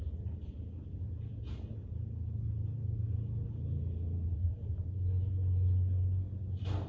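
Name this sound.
rumble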